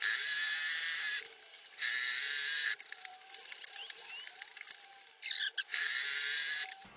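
Domestic electric sewing machine stitching through fabric in three runs of about a second each, stopping in between, with a short stutter just before the last run.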